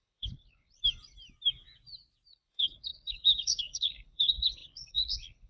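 Small birds chirping in quick runs of short, high notes that grow busier through the second half. Underneath, low dull thumps and rumbles come and go and are the loudest sounds.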